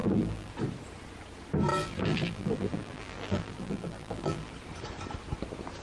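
Metal camp cookware clinking and knocking: a string of light metal knocks, several with a brief ring, loudest about one and a half seconds in.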